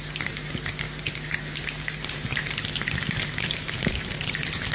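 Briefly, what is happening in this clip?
A large choir making the sound of rain with their hands: a dense patter of many small hand sounds that grows steadily louder and thicker, like a rainstorm building.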